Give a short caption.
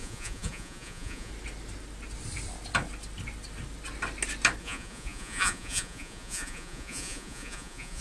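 Steady low electrical hum from a powered-up, opened Commodore 128, with faint quick ticking and scattered sharp clicks and taps from fingers touching its chips.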